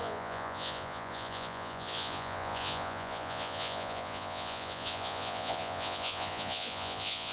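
Footsteps of several hikers crunching and shuffling through dry fallen leaves on a woodland trail: a continuous, irregular rustle made of many short crackles.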